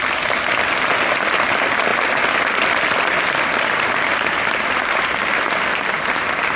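Audience applauding: many hands clapping, a dense, steady patter of claps that swells just after the start and eases slightly near the end.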